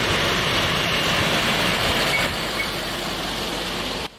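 Heavy MAN truck driving past close by, a steady engine and tyre noise that drops a little about two and a half seconds in and cuts off abruptly just before the end.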